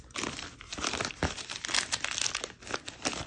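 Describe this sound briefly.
Glossy plastic mailer envelope crinkling and rustling as it is opened and a book is pulled out of it by hand, in a string of irregular crackles.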